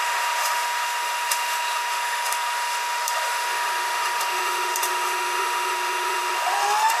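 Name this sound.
screwdriver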